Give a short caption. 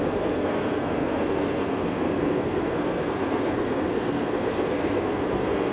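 Freight train's open hopper cars and tank cars rolling past: a loud, steady, unbroken noise of steel wheels running on the rails.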